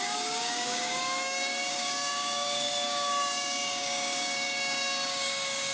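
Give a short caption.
High-pitched whine of a homemade CNC's brushless spindle: a Turnigy P2627L RC outrunner motor driving a Foredom handpiece, engraving a plastic phone case.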